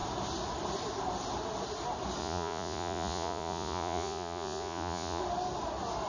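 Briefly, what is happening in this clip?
A steady, loud roar of outdoor noise that keeps an even level throughout, with faint background voices mixed in.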